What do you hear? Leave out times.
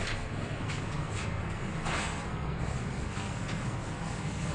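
Short scrapes and light knocks as a glass shower enclosure is worked on by hand.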